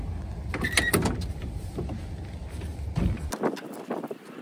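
A pickup tailgate drops open with a clunk, followed by scattered knocks and rustles as a soft roll-up tonneau cover is rolled back over the truck bed.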